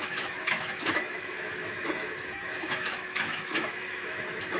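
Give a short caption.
Paper plate (thali) making machine running steadily with a constant hum, pressing plates in a repeating cycle.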